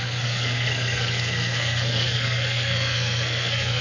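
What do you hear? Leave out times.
Battery-powered toy train's small motor running steadily.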